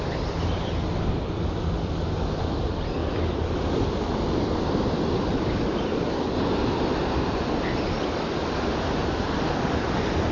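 Sea surf breaking and washing onto the beach, a steady rushing noise, with wind buffeting the microphone.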